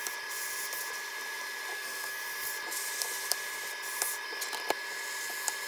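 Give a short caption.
Hot air rework station blowing steadily, with a steady high whine, while scattered sharp clicks and ticks come and go as the keyboard plate is pried off its heat-softened plastic stakes.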